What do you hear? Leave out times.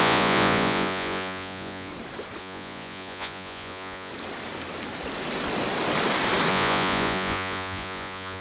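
Sea surf breaking and washing up a pebble beach.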